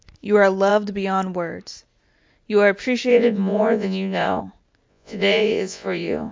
Speech > Solo speech
Mother's Day Whisper – Soft and Gentle ASMR
A soft, whisper-style Mother's Day voice-over, perfect for ASMR videos, calming projects, or gentle heartfelt moments. Script: (soft whisper) "Happy Mother’s Day... You are loved beyond words... You are appreciated more than you know... Today is for you. Thank you for everything."
GentleMessage, MothersDay, WhisperVoice, ASMR, VoiceOver, RelaxingVoice